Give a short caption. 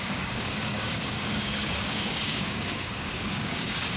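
Loaded coal train's cars rolling past: a steady rumble of steel wheels on rail, with a few brief wheel squeals.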